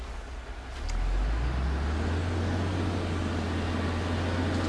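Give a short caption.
Heavy diesel engine of earthmoving equipment running steadily.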